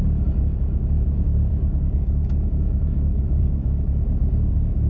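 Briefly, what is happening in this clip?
Car driving at a steady pace: an even, low rumble of road and engine noise with no rise or fall in revs.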